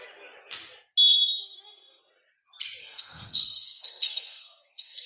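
A loud, short, high-pitched tone about a second in, then rapid high squeaks of basketball shoes on the hardwood gym floor as play resumes.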